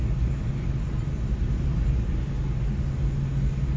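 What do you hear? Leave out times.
Steady low hum of a car's engine heard from inside the cabin.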